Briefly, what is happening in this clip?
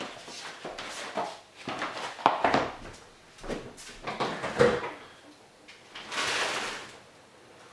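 Fridge door opened and food moved about on its shelves: a string of irregular clicks, bumps and short rustles, among them a plastic bag of greens being handled.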